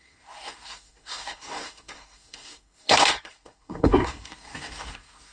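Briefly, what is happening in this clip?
Aluminium heatsinks and their metal brackets being taken apart by hand and with a screwdriver on a wooden workbench: irregular metallic clinks, clatters and small clicks of parts being handled and set down.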